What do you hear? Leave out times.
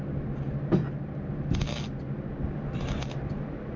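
Wire-feed (MIG-type) welder stitch-welding thin rake steel.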